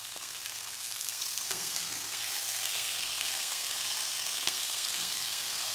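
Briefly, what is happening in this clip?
Seasoned chicken leg steaks sizzling in hot oil in a frying pan.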